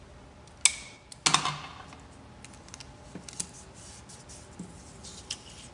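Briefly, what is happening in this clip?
Clear sticky tape and construction paper being handled: several short scratchy rips and rustles.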